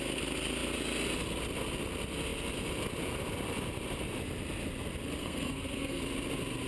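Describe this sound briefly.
Yamaha Super Ténéré's parallel-twin engine running steadily, its pitch rising and falling a little, heard from on the bike over a dense low rumble.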